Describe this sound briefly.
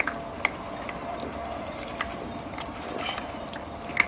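Puppies crunching dry kibble off a concrete floor.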